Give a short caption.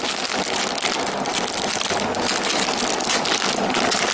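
Thin clear plastic bag crinkling and crackling with many small snaps as it is cut open with scissors and pulled apart.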